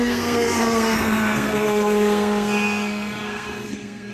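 Go-kart engine running as a kart passes along the straight. Its pitch drops slightly about a second in, the sound grows to a peak about two seconds in, and it fades as the kart pulls away.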